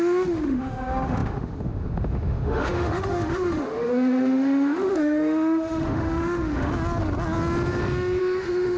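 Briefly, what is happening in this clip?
Suzuki Bandit 650N's inline-four engine at full throttle from the rider's seat.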